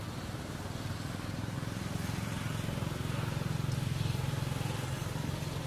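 A low engine hum that grows louder to a peak about three and a half to four and a half seconds in, then fades again, as of a motor vehicle passing.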